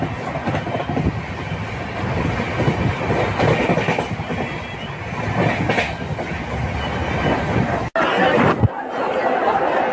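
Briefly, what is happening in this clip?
Passenger train running along the track, heard from inside the carriage as a steady rumble of wheels and body noise.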